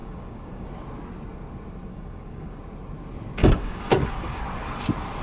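A car's engine idling, heard as a steady low rumble inside the cabin. About three and a half seconds in there are two sharp knocks close to the microphone, then a few lighter clicks.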